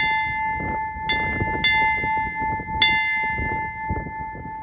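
Ship's bell struck in pairs, a sharp clang at each stroke with the bell ringing on between them: one stroke at the start, a quick pair about one and a half seconds in, and another about three seconds in, then the ring fades away.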